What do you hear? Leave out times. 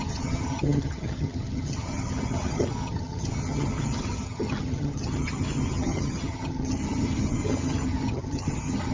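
Small battery-powered airbrush compressor running with a steady hum, while a trigger airbrush hisses as it sprays primer, its high hiss coming and going.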